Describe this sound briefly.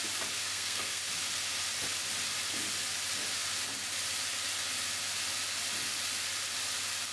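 Pork, carrot and green pepper stir-frying in a frying pan: steady sizzling.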